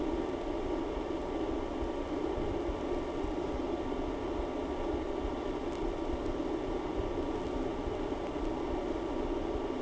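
Steady mechanical hum with a band of whooshing noise, like a small machine or fan running, with a faint click about five and a half seconds in.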